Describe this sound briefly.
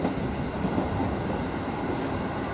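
Kotoden 1100-series electric train running at speed, heard from inside the front cab: a steady rumble of wheels on rail, with occasional clicks as the wheels pass over rail joints.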